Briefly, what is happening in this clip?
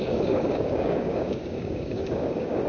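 Mountain bike riding over dirt singletrack, heard from a camera mounted on the bike or rider.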